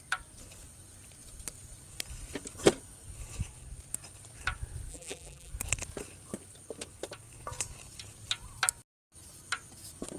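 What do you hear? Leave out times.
Irregular small snaps and clicks of fresh herb leaves being picked off their stems by hand and dropped into a steel bowl, with a steady high insect drone behind.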